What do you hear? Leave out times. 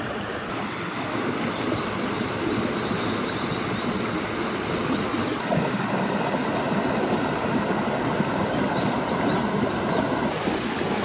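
A steady rush of flowing stream water.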